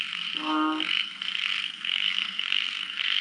Chorus of three species of frogs, Microhyla fissipes, Polypedates braueri and Lithobates catesbeiana, recorded in a countryside road near a Lichi fruit plantation, at the elevation of 100m.